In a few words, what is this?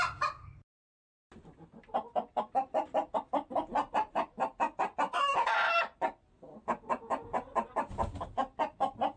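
chicken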